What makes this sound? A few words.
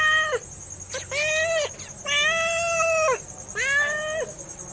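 cat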